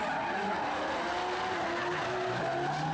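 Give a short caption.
Drift cars' engines revving hard and rising and falling in pitch, with tyres screeching as the cars slide sideways. More than one engine is heard at once.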